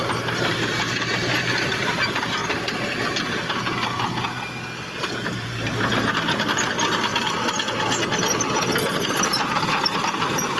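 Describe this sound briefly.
Crawler bulldozer's diesel engine working under load.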